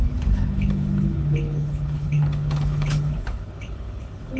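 Low rumble of a moving driverless bus heard from inside its cabin, with a few steady held tones that change pitch in steps over it. The rumble drops away about three and a half seconds in.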